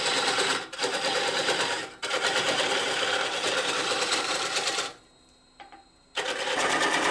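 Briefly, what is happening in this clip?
A machine running with a fast, repetitive mechanical chatter, cut into pieces.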